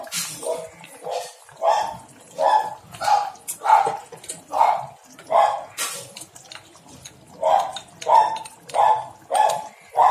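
A dog barking over and over, about one and a half barks a second, with a break of a second or so past the middle before it starts again.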